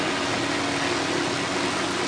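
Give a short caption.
MD 500-type light turbine helicopter flying and hovering steadily, its rotor and engine making a constant drone with a fixed pitch.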